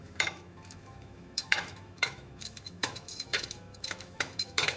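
Utensil clinking and scraping against a casserole dish as sausages are turned and the contents stirred: a series of irregular sharp clinks.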